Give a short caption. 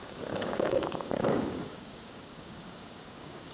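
Rustling and clicking handling noise on a lecture recording.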